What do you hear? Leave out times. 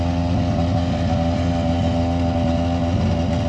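Dallara F302 Formula 3 car's four-cylinder racing engine just after starting.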